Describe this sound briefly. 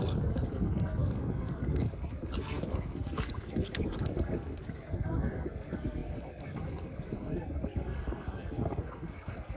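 Wind buffeting the microphone over water moving and splashing at the surface.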